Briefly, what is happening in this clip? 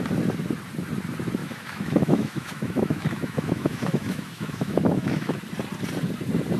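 Wind buffeting the microphone.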